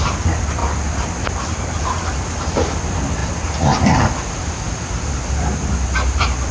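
Two dogs play-mouthing each other while lying down: a short low grumble about four seconds in and a few light clicks, over a steady low hum.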